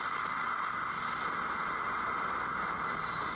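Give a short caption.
Building collapsing in a demolition: a brief burst.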